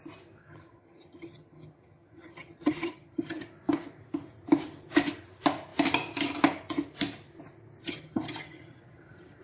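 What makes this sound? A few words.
mixer grinder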